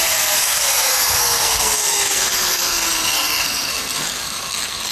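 A power tool's motor spinning down: a high hiss with a whine that slides steadily down in pitch and fades over about four seconds.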